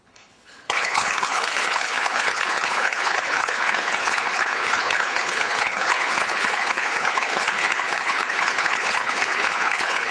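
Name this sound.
audience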